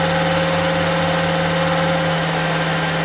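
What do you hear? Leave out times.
Old 8mm film projector running steadily: an even motor-and-fan hum with the whir of the film mechanism, at one unchanging pitch and level.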